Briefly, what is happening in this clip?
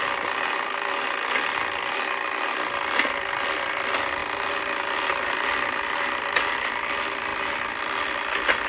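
Wind-up clockwork timer of a Perfection game ticking steadily as it counts down toward popping the board, with a few sharp plastic clicks as shape pieces are pushed into their slots.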